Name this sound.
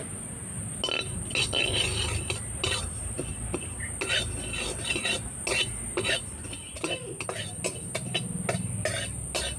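spatula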